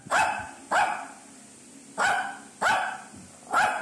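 A Shih Tzu barking five short, sharp barks in quick pairs, demand barking up at its owner for bread.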